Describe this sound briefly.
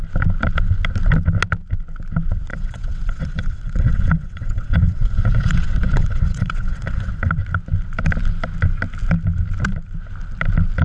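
Drift trike rolling and sliding over snow: a steady low rumble with a constant scraping hiss from the wheels, and frequent clicks and knocks of the trike rattling as it goes.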